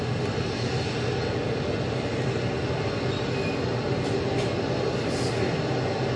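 RS-25 liquid-fuelled rocket engine firing on a test stand, a steady unbroken roar of exhaust noise heard through a television's speaker.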